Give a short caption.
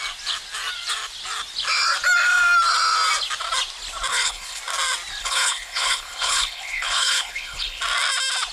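Chickens.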